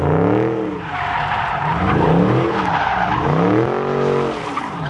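Dodge Charger doing donuts, its engine revving up and down again and again, about once a second, while the rear tyres spin and screech, loudest through the middle seconds.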